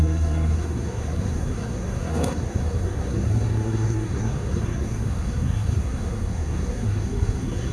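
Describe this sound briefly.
Insects buzzing and chirping steadily over a low hum.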